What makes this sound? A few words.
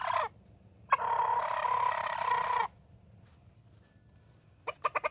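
rooster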